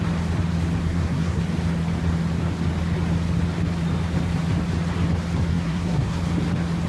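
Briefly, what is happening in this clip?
Small boat motor running at a steady, unchanging pitch as an inflatable dinghy moves along a canal, with water rushing along the hull and wind buffeting the microphone.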